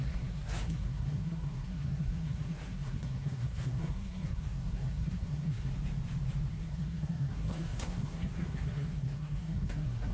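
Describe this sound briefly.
A steady low background hum.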